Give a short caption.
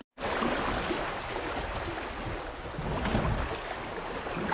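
Kayak paddling on a river.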